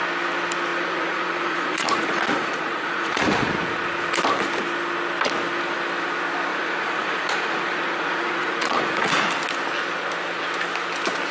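A run of sharp clicks and knocks from a car door being handled: a hand on the Genesis GV80's driver's door and handle, then the door latch releasing as the door is opened, over a steady low hum.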